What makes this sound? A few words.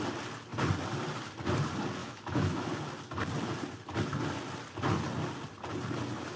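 washing machine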